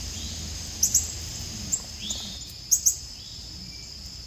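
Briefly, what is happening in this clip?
Wild songbirds chirping.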